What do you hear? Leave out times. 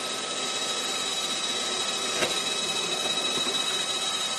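Cordless drill running at a steady speed with a steady whine, boring a quarter-inch bolt hole down through the wooden wing of a model airplane.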